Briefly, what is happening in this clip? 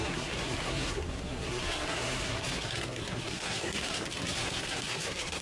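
Heavy rain hitting a car's windscreen and body, heard from inside the car. It starts abruptly.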